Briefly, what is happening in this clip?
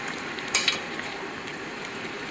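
Steady simmering hiss of cooking pans on the stove.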